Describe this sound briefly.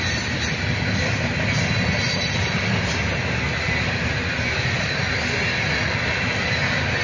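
Coal hopper cars of a CSX freight train rolling past: a steady rumble of steel wheels on rail, with a faint high wheel squeal and occasional sharp clicks from the wheels.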